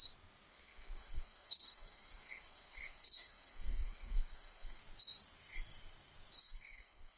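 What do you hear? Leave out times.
A bird chirping over and over.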